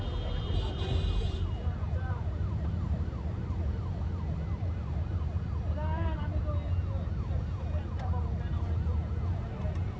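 A yelping siren wails in a fast rise-and-fall, about three cycles a second, over the steady low rumble of a city bus engine. A short, high-pitched horn blast sounds about half a second in.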